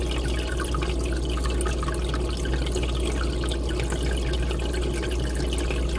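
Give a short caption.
Aquarium water pouring in from the tank's return outlet, splashing and trickling steadily, with a steady low hum underneath.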